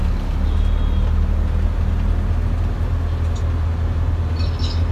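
Steady low rumble of a moving vehicle's engine and tyres on the road, with faint street traffic around it.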